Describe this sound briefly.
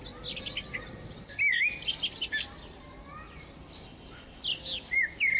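Small birds chirping and twittering: a steady run of short high notes and quick trills, with no pause.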